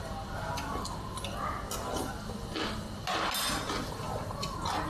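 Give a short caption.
A metal fork clinking and scraping against a plate of rice noodles.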